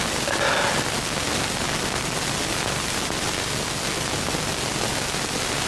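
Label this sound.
film soundtrack noise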